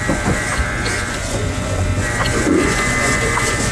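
Electric hair clippers buzzing faintly and steadily during a haircut.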